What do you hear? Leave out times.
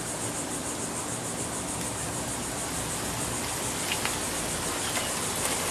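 Casablanca Columbia II ceiling fan running on its lowest speed: a steady, quiet motor hum with the air of the slowly turning blades.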